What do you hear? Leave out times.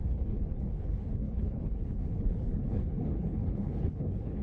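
Steady low rumble inside the cabin of an Airbus A320-232 rolling along the runway after landing, from the tyres on the concrete and the wing-mounted IAE V2500 engines.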